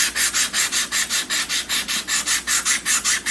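Sanding stick with sandpaper rubbed quickly back and forth along the edge of a wooden rat trap, about six even strokes a second, stopping shortly before the end. It is smoothing off the rough, splintery edge of the trap's wood.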